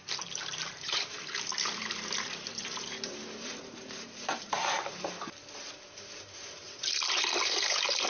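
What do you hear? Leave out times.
Water sloshing and splashing in a plastic tub as a plastic dipper scoops it.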